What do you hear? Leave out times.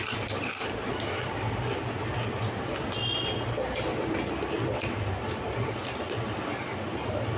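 Close-up chewing and wet mouth sounds of someone eating rice and dal by hand.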